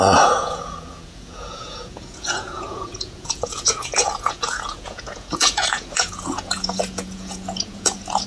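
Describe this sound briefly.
A man chewing mouthfuls of breaded pork cutlet close to the microphone: many small wet mouth clicks and crunches.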